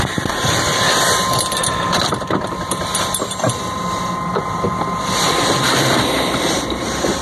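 Handling noise from a phone being moved around inside a car: a few sharp clicks and rustling, with a faint steady whine underneath.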